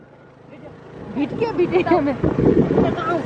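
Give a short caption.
Voices talking and calling out in short bursts, with a vehicle's engine running underneath.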